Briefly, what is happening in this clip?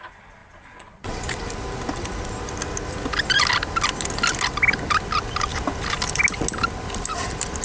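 Irregular plastic clicks and taps from hands fastening cable ties and fitting plastic trim pieces at a car's grille and radiator cover.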